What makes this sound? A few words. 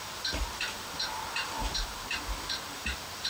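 mantel clock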